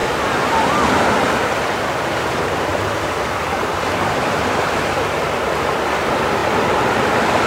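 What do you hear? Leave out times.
Atlantic Ocean waves washing onto the beach.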